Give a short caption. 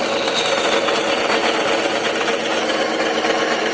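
Power tool running steadily on wood, with a busy, rapid mechanical sound.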